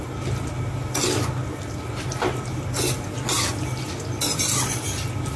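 A steel ladle stirring chickpeas in thick gravy in an iron kadhai, scraping and clinking against the pan about five times, over a steady low hum.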